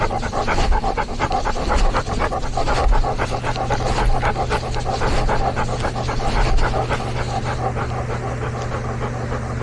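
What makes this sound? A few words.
dog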